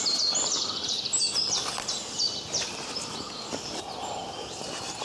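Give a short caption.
Songbirds singing outdoors: many quick, high sweeping notes.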